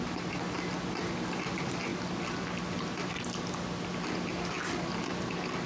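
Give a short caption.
Close-miked chewing and biting of seafood salad.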